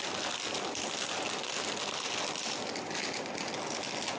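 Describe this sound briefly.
Crinkling, rustling handling noise made of many small crackles and ticks, as packaging is handled while one jewellery piece is put away and the next is got out.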